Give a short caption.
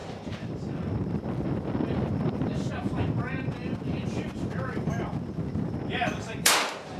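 AR-15 rifle firing .223 rounds.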